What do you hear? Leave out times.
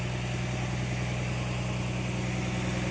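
A fishing boat's engine running steadily at an even pitch.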